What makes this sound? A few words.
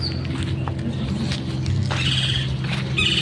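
bird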